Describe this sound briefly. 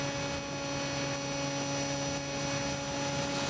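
Motor and propeller of an FPV model plane (Skywalker), heard from its onboard camera.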